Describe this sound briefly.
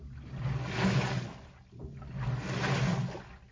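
LG Turbodrum direct-drive top-loading washer agitating a load in water.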